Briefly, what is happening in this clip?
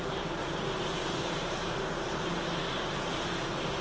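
Steady roar of a commercial kitchen's gas wok burners and extraction fan.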